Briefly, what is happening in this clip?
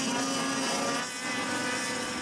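Racing snowmobile engines at full throttle.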